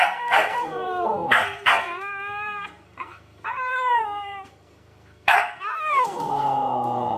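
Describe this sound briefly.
A dog barking in short sharp barks, answered by a Siberian husky's drawn-out, wavering howl-like 'talking' calls that slide up and down in pitch.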